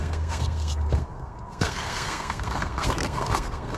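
Rustling and scraping of a 12-gauge wire being shoved down behind car carpet and plastic trim, with scattered light clicks. A low hum cuts off about a second in.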